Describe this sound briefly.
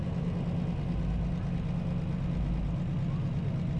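BMW 328-type 2.0-litre straight-six race-car engine idling steadily.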